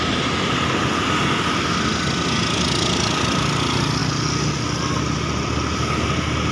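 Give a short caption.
Motorbike engine running steadily on the move, with road noise and a constant hum, as heard by the rider.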